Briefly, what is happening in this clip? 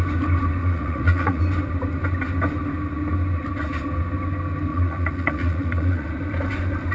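Steady drone of a crab-fishing vessel's engine and deck machinery.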